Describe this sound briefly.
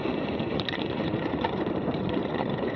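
Mountain bike being ridden: a steady rumble of tyres and wind noise, with a few sharp clicks and rattles from the bike.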